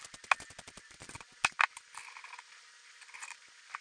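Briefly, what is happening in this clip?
Scattered light metal clicks and clinks as a steel brake line, its tube nut and a flaring tool are handled on a workbench.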